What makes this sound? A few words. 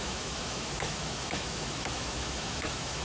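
wood knocks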